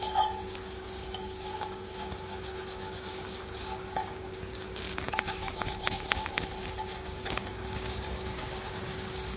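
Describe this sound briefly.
A silver tumbler being scrubbed by hand with a cleaning paste: continuous rubbing and scraping on the metal, with a few sharp clinks of the tumbler.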